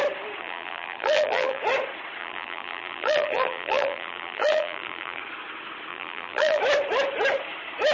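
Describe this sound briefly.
A dog barking repeatedly in quick runs of several barks, with short pauses between runs. Under the barks is the steady running of a Fiatagri 140-90 tractor's diesel engine.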